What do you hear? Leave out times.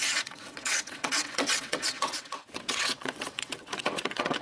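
Quarter-inch ratchet with a 10 mm socket clicking rapidly in runs as bolts are loosened.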